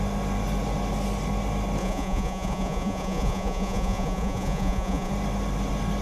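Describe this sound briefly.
Steady low hum with an even hiss over it, holding level throughout with no distinct knocks or clicks: steady room background noise.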